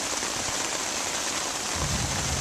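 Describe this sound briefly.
Heavy rain hitting a tarp overhead, a steady dense hiss.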